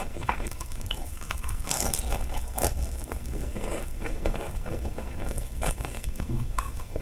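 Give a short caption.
A person chewing and crunching food close to the microphone: a run of irregular crisp crunches and bites.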